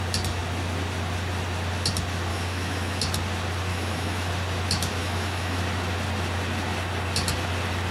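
Computer mouse buttons clicking faintly about five times, some as quick double clicks, a second or two apart, over a low steady hum.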